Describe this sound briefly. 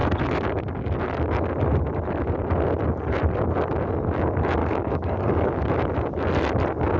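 Wind buffeting the microphone in loud, gusty rushes, over a steady low hum from the moving ferry.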